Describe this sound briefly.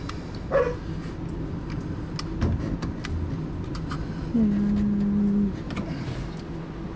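Scattered clicks, taps and clatter of hands and tools working inside an open truck door panel.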